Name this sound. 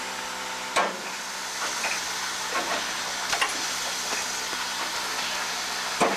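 steam locomotive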